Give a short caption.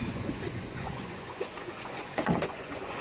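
A small wooden outrigger boat being poled and paddled along a river: a low wash of water around the hull.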